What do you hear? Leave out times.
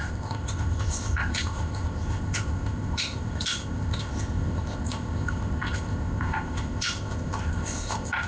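Close-up eating sounds: chewing dry instant noodles, with scattered sharp clicks and taps of chopsticks against the plate, over a low steady hum.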